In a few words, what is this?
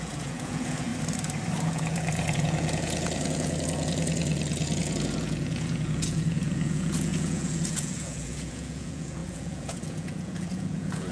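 car engine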